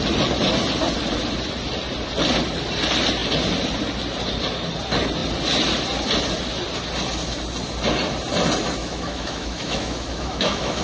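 A hydraulic excavator's engine runs steadily while its bucket breaks up a concrete building, with repeated crashes and clatter of concrete and debris falling.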